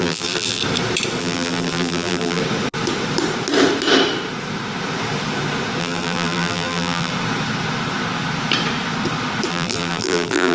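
Hammer strikes on heel nails in a stacked leather boot heel: a few light taps near the start, a cluster of firmer blows about three to four seconds in, and more taps near the end, over a steady background hum.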